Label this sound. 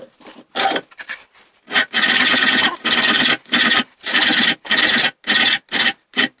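hand file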